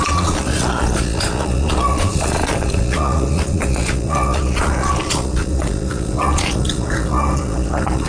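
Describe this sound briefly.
Close-miked eating.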